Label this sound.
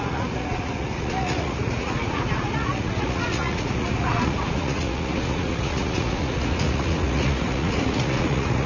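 truck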